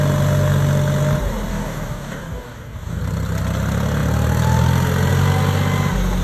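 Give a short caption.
John Deere 5055E tractor's diesel engine running steadily under load as it pulls a disc harrow through a flooded paddy.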